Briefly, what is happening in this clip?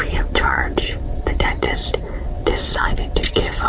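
A woman whispering softly close to the microphone in short breathy phrases, with a few small clicks between them.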